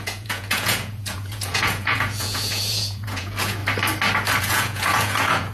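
Felt-tip markers clicking and rattling against each other as a hand rummages through a cup of them, over a steady low hum.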